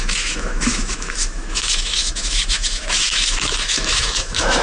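Paper banknotes being handled and spread out on a bed: soft, irregular rustling and crinkling of the notes.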